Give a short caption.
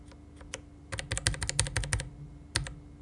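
Sound test of unlubed budget linear mechanical keyboard switches, among them a Kailh Speed Burgundy and a Greetech Red GT02, in a VX5 Pro keyboard.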